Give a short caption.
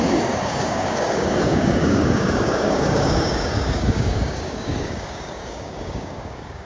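Airbus A319ceo's twin jet engines on final approach.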